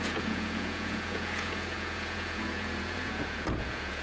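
Parked car's engine idling with a steady low hum, broken by a light knock at the start and a sharp knock near the end.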